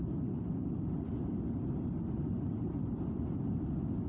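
Steady, mostly low rumble of a jet airliner's engines and airflow, heard from inside the cabin as it climbs after takeoff.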